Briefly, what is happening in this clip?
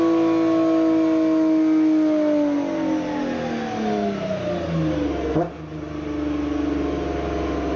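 Hyundai Genesis Coupe 3.8 race car's V6 running on a chassis dynamometer.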